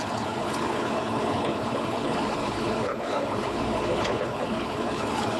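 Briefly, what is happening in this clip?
Water splashing and sloshing in a bucket as a hand rummages through it to the stainless-steel pan at the bottom, with a few sharp clicks along the way.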